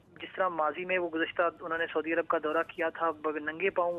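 Only speech: a man reporting in Urdu over a telephone line, the voice thin and narrow.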